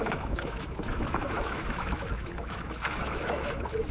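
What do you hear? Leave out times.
Wind buffeting the microphone over water lapping against a small outrigger boat at sea: a steady, noisy rush with a few faint ticks.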